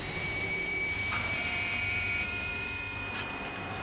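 Drill rig running with a steady low hum. About a second in there is a click, and a steady high whine comes in as the drill starts up.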